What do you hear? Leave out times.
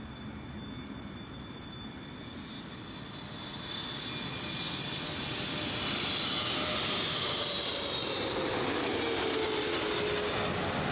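Twin-engine jet airliner passing low overhead on final approach with its landing gear down.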